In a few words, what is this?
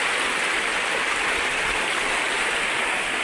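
stream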